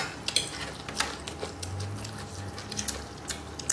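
Metal fork and spoon clinking and scraping against a dinner plate in a few sparse, light clicks, the sharpest near the start.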